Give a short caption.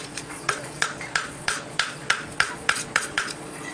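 Hand hammer beating a steel knife blank on a steel-post anvil, drawing out and shaping the blade.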